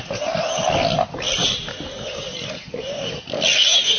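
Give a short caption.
Wild pig squealing in distress as it is seized by a leopard.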